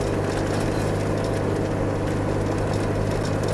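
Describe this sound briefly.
Car engine running at a steady pitch with tyre and road rumble, heard from inside the moving car's cabin.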